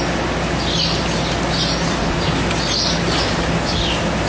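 A small bird chirping over and over, short high chirps about once a second, over a steady background hiss and low hum.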